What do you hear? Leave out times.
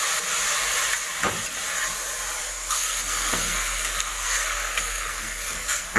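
Beef pieces sizzling in hot oil in an aluminium pressure-cooker pot while a metal spoon stirs them, scraping and knocking against the pot a few times.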